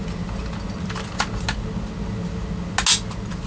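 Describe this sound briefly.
Scattered clicks and clacks of a chrome-plated plastic transforming robot toy being handled, its parts snapping and tabbing into place.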